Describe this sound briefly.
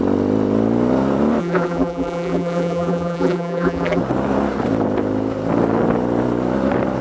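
BMW R 1200 GS Adventure's flat-twin boxer engine under way on a gravel track, its revs repeatedly rising and falling as the rider works the throttle, with loose stones clattering under the tyres.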